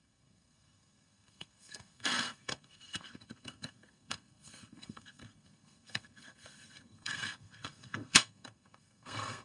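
Hands handling a CD booklet and a plastic jewel case on a table: scattered rubbing and scraping with small taps. Near the end comes one sharp plastic click, the loudest sound, as the jewel case is snapped shut.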